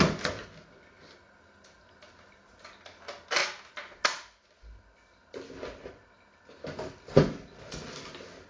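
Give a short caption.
Irregular clusters of knocks, clicks and rustling handling noise, in about five groups with quiet gaps between them.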